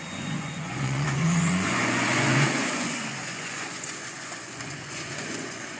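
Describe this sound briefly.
Off-road 4x4's engine running under load as the truck wades through deep mud and water.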